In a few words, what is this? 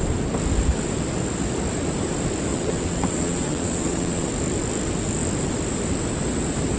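insect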